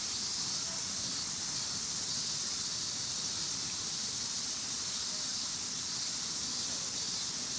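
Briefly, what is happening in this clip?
Steady, high-pitched chorus of insects, an unbroken shrill hiss that swells slightly now and then.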